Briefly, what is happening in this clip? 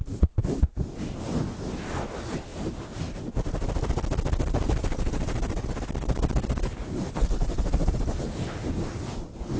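Fast, aggressive rubbing and swirling of a hand and sleeve directly over the grille of a Blue Yeti microphone, giving a loud close-up rumbling scrape.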